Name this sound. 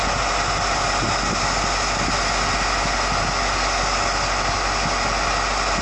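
diesel locomotive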